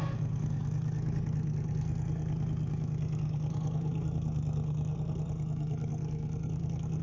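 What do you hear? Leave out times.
Twin-turbo Camaro's engine running steadily while the car rolls.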